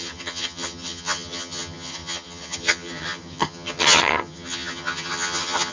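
Scissors cutting open a paper mailer envelope: sharp snips of the blades and the envelope paper crinkling and rustling as it is handled, with one louder half-second burst of noise about four seconds in.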